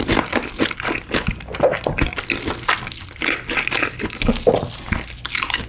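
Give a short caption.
Close-up crunching and chewing of sauce-glazed Korean fried chicken drumsticks dipped in cheese sauce: crisp bites and wet, sticky chewing run on without a break.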